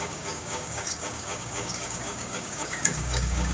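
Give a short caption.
Pliers gripping and twisting steel wire at the neck of a handmade clothes hanger: faint, irregular metallic clicks and scrapes.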